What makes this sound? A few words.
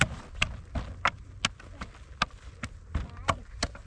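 knocking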